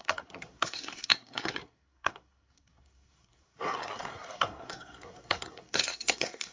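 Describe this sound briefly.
Glass bottles and a glass jar hitting, rolling on and shattering against stone steps: many sharp clinks and hard knocks.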